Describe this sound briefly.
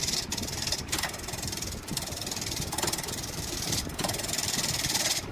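Woodworking power tools cutting and sanding wood.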